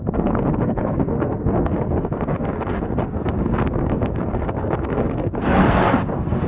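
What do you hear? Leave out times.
Wind blowing across the microphone outdoors, an uneven noisy rush that swells and drops.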